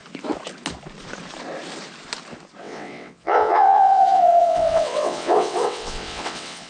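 Brush rustling and steps through forest undergrowth, then about halfway through a loud single howl: one long note sliding slowly down in pitch, followed by rustling again.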